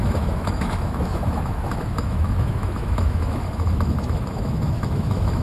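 Bicycle rolling over a concrete path, heard through a handlebar-mounted GoPro Hero 2: a steady low rumble of wind and road vibration on the microphone, with irregular light clicks and rattles from the bike and mount.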